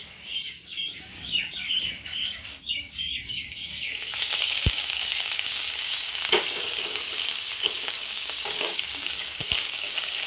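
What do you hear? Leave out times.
Small fish and shrimp frying in oil in a wok, stirred with a spatula.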